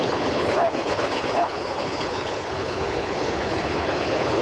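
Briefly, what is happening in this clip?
Freight cars rolling past on steel wheels: a steady rumble and rattle of wheels on rail.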